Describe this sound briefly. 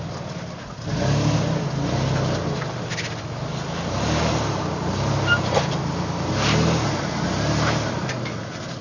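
Toyota Tacoma pickup's engine revving up and falling back in repeated surges as the truck crawls over rock ledges.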